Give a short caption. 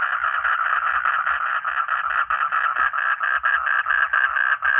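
Chorus of frogs calling, a dense run of fast pulsing calls.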